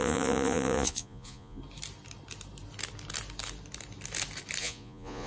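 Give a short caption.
Crinkling, tearing and small clicks as a Muji drip-coffee bag's packet is opened and the paper filter is unfolded and hung on a mug.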